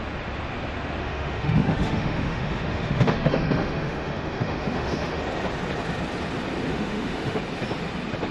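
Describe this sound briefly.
Pair of Class 37 diesel locomotives, English Electric V12 engines running, passing with a train while the wheels click over the rail joints.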